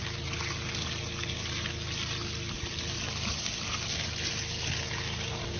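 Water pouring in a steady stream into a dirt burrow, splashing into the hole to flood out a spiny-tailed lizard.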